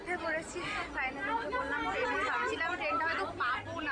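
A woman talking close to the microphone, with other people chattering behind her and a low steady rumble underneath.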